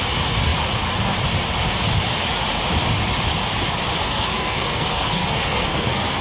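Steady hiss of steam escaping from the boiler of a GWR 57xx-class pannier tank locomotive standing in steam, with no exhaust beats.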